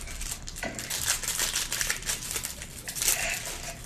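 Foil trading-card pack wrapper being crinkled and torn open by hand: a continuous run of sharp crackles.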